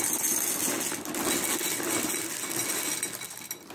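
Dry Boo Berry cereal pieces and marshmallows pouring from the box into a ceramic bowl: a steady rattle of many small pieces hitting the dish and each other, thinning out near the end as the pour stops.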